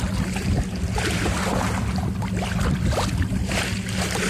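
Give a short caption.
Water rushing and splashing along the hull of a moving sailboat, in irregular surges as the bow wave breaks. Under it runs a steady low hum.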